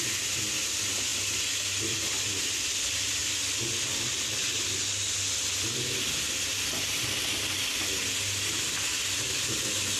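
Chicken pieces frying in hot oil in a pan: a steady sizzling hiss.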